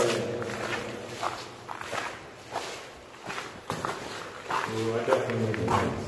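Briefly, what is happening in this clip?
Footsteps on a gravel path inside a stone-lined railroad tunnel, at a steady walking pace.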